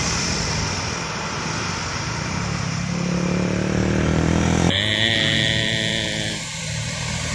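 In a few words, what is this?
truck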